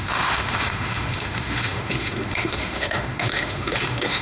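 Ground date-and-nut mixture being scraped and knocked out of a stainless-steel mixer-grinder jar into a plastic bowl: a short scraping rustle near the start, then a series of sharp metal clicks and taps.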